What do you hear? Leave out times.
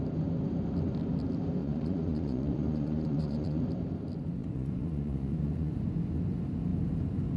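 Steady low roar of an Airbus A320's jet engines and rushing air, heard inside the cabin during the climb after takeoff.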